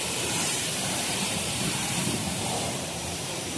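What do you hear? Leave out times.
Pressure washer running and spraying.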